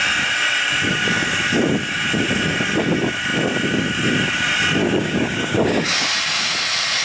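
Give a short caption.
Steam locomotive Great Western No. 90 hissing steam, with gusts of wind buffeting the microphone.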